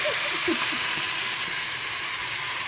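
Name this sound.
frying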